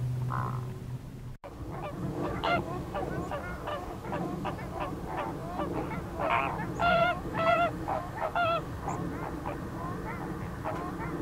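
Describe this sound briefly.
A flock of greater flamingos calling: dense, overlapping goose-like honks.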